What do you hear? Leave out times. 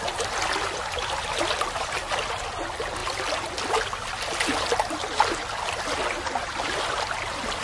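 Steady sound of running water, an even rushing hiss with fine crackle throughout.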